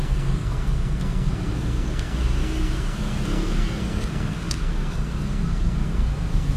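A steady low motor rumble with faint wavering hum, and a single short click about four and a half seconds in.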